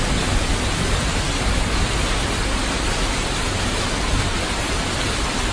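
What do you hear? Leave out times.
Tropical cyclone wind and heavy driving rain, making a loud, steady, even hiss without gusts or breaks.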